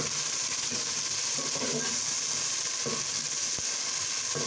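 Potato chunks frying in oil with browned onions in an aluminium pot: a steady, dense sizzle, with a few strokes of a metal slotted spatula stirring through the pot.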